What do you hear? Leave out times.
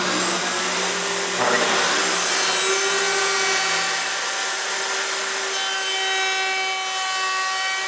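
Table-mounted router spinning up.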